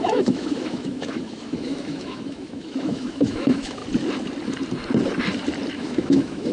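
Paddles dipping and splashing in sea water beside a plastic sit-on-top kayak, with a few sharp, loud strokes about three and a half, five and six seconds in.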